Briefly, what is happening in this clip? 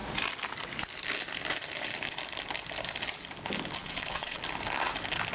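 Close, irregular crinkling and rustling of a motorcycle wiring harness and the cloth under it being handled and pulled about.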